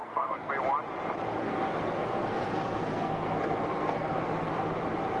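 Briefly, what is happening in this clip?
Light aircraft's piston engine and propeller droning steadily, heard from inside the cockpit on approach to the runway.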